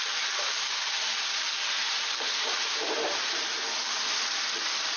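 Potato cubes, spinach and tomato frying over high heat in a pan, a steady sizzling hiss, while a spatula stirs and turns them with occasional short scrapes.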